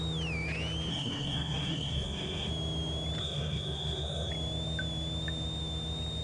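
A steady electrical hum and a high-pitched whine, the whine dipping in pitch twice about half a second in, with faint swishing and ticks of a pleated oil filter element being rinsed in a bucket of solvent.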